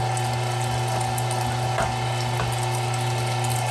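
Electric meat grinder running steadily, a low hum with a higher whine over it, as it grinds cubed pork fat. A few sharp clicks and crackles from the meat in the auger, the loudest about two seconds in.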